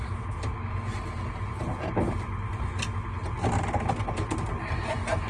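Plastic dash trim panel in a Kenworth truck cab being pressed and worked into place, with scattered clicks and creaks. The panel seems kind of loose. A steady low hum runs underneath.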